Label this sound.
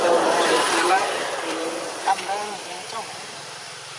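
voices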